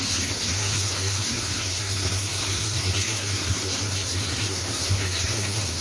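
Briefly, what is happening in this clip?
A few sharp knocks over a quiet sizzle.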